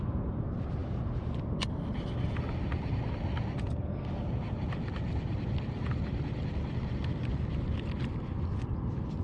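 Shimano SLX baitcasting reel being cast and reeled in, giving a sharp click about one and a half seconds in and then a run of small ticks and a faint whine. Under it, a steady low rumble on the microphone.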